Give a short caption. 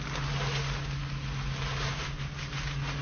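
Potting soil pouring from a bag into a large lightweight pot, heard as a rushing, crackly hiss in three pours.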